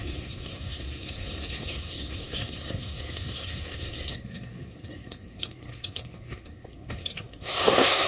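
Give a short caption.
Food sizzling in a pot over a wood fire as it is stirred with chopsticks.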